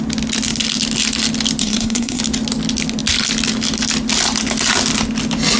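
Clear plastic cellophane wrapper of a Panini Prizm basketball card cello pack crinkling and tearing as it is ripped open by hand, in irregular crackly bursts, loudest about three and four and a half seconds in.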